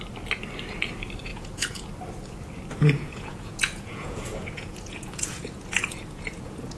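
Close-miked chewing of soft macaroni and cheese: sparse wet mouth smacks and clicks, with a short hummed "mm" about three seconds in.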